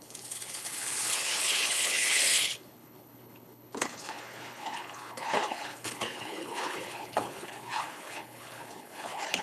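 Dry macaroni noodles poured into a stainless steel pot of boiling water: a hiss that grows louder for about three seconds and cuts off suddenly. Then a metal spoon stirs the noodles, with scattered clicks and knocks against the pot.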